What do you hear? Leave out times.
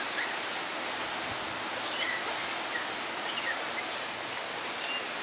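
Short bird chirps and calls scattered over a steady outdoor hiss, with many small sharp clicks.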